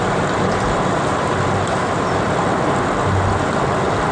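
Heavy rain shower falling steadily: a dense, even hiss of rain.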